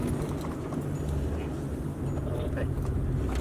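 Car engine and road noise heard from inside the cabin while driving, a steady low rumble. A man's voice calls out near the end.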